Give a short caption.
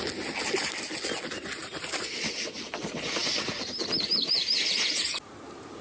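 Steady rustling full of small crackles and clicks.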